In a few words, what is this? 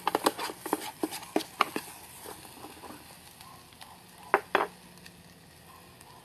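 spoon stirring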